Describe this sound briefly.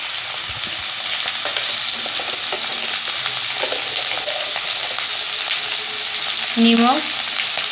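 Taro stolons and potato pieces sizzling in hot mustard oil in a wok.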